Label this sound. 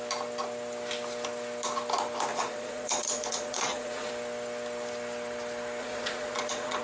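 hand tools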